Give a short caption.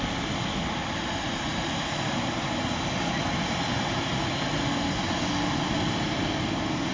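Leonardo AW169 twin-turbine helicopter whining steadily while parked on the ground before takeoff, with a few tones slowly rising in pitch.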